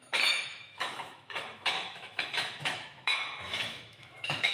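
Eating with chopsticks from ceramic bowls: a string of about ten short, noisy slurps from a bowl held to the mouth and clicks of chopsticks against the bowls, the loudest near the start.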